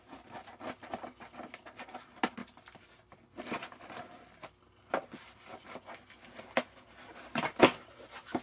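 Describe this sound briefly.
Scissors blade scraping and cutting along the packing tape of a cardboard box, giving an irregular run of scratches, clicks and knocks against the cardboard.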